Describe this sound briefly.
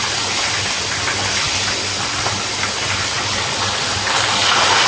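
Raw chicken pieces frying in hot oil in a pan.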